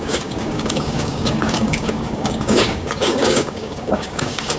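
Close-miked chewing and mouth sounds of people eating, with many soft scattered clicks.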